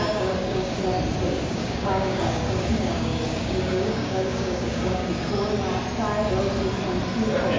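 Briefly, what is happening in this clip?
Electric 1/10-scale RC cars racing on a carpet track, their motors whining in short rising and falling glides as they accelerate and brake, over the background chatter of a crowded hall.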